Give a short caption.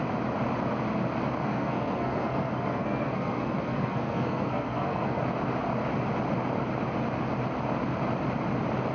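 Ilyushin Il-14's right engine, a Shvetsov ASh-82T radial, running steadily in a ground run-up with its propeller turning. The run is a check after the oil cooler was replaced.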